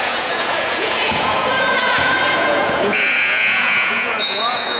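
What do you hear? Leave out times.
Basketball game in a gym: a ball dribbling on the hardwood court, with players' and spectators' voices echoing in the large hall.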